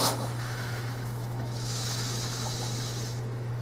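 Granular activated carbon scooped with a cup and poured into a reactor canister: two brief gritty rustles, one just after the start and one near the end, over a steady low hum.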